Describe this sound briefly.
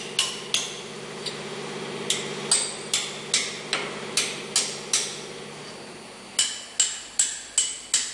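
Hammer tapping a chisel to bend out the locking disc (tab washer) on the lock nuts of a chain tightener bolt.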